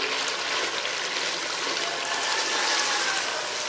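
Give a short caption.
Chicken korma gravy bubbling and sizzling in a non-stick pot while a metal spoon stirs crushed fried onions into it.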